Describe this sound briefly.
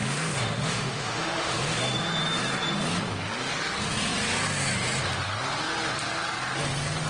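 Off-road race buggies' engines revving hard, pitch repeatedly rising and falling as they claw up a rutted dirt-and-snow mound; more than one engine is heard at once.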